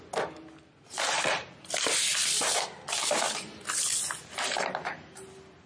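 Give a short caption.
Grocery packaging of paper and plastic packets crinkling and rustling as it is handled, in repeated short bursts.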